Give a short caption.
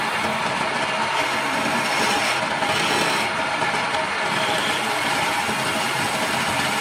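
Electric-motor-driven wood lathe running while a hand-held gouge cuts the spinning wood: a steady scraping hiss of tool on wood over the motor's hum, brightening several times during harder cuts.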